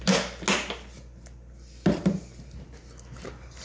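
Sharp clicks and knocks of kitchen equipment being handled around a stainless steel mixing bowl: two loud knocks within the first second, another about two seconds in, and a few faint ticks near the end.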